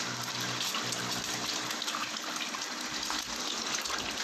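An egg frying in hot oil in a steel wok: a steady sizzle.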